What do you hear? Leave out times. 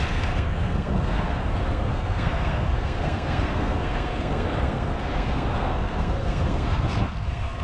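Wind rushing over the microphone of a camera riding along on a road bike at speed: a steady, heavy low rumble.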